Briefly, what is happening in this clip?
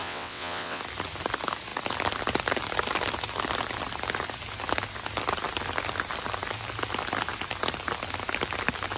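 Steady rain pattering on an umbrella overhead: a dense, even crackle of individual drops hitting the canopy, with a low steady rumble underneath.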